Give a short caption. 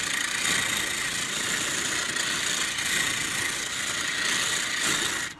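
Turning tool scraping and cutting a spinning pine blank on a wood lathe, a rasping hiss of wood being cut.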